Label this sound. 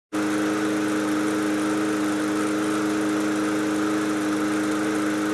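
lawn mower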